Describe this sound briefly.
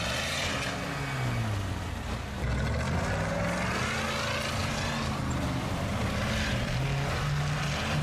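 Off-road vehicle engine revving up and falling back several times, with a whine above it that rises and falls with the engine.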